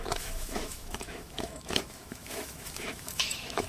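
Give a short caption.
Doberman gnawing on a raw frozen pig's foot.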